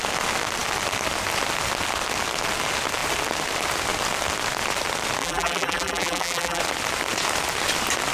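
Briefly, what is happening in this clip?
Steady rain falling, an even hiss dotted with many sharp drops tapping close by.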